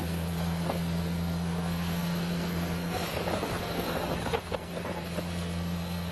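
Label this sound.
truck engine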